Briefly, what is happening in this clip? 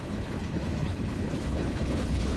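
CSX freight cars rolling past close by: a steady rumble of steel wheels on rail with repeated clicking and clacking.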